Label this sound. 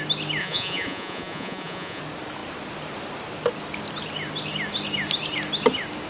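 bird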